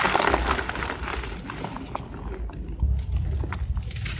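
Dry sand-cement crumbled in the hands and falling through the fingers into a plastic bucket: a gritty hiss of many fine crackles, loudest in the first second and picking up again near the end, over a steady low rumble.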